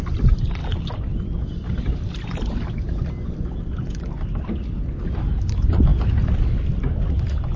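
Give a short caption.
Wind rumbling on the microphone and waves lapping against the hull of a bass boat rocking on choppy water, swelling and easing unevenly.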